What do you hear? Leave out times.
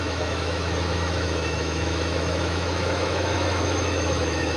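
Caterpillar D6R XL bulldozer's diesel engine running steadily under work.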